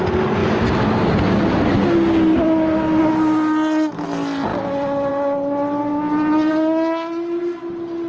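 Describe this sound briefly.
The Judd GV4 V10 of a 2002 Dome S101 racing prototype screaming at high revs as the car runs at speed. The engine holds a high, fairly steady note.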